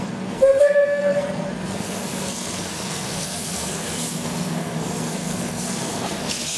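A steam locomotive's whistle gives one short blast about half a second in, followed by steady hissing of steam.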